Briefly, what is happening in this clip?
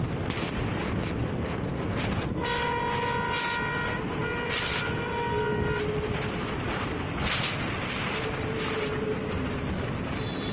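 Steady engine and road noise heard from inside a moving local bus, with wind rush.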